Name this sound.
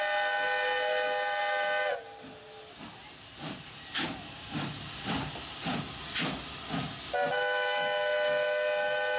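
steam locomotive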